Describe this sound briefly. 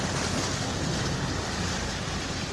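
Dacia Sandero Stepway driving through a shallow river crossing: the engine runs low and steady.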